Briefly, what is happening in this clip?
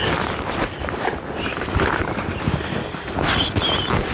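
Irregular clicks, knocks and rustling of gear being handled at a pickup's camper shell side window, with footsteps on dry ground. Several sharper knocks stand out.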